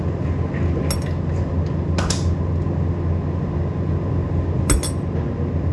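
Utensils clinking against dishes a few times: a light clink about half a second in, a longer scraping clink a little later, and the loudest, a quick double clink about four and a half seconds in. A steady low hum runs underneath.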